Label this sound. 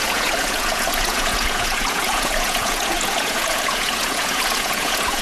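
stream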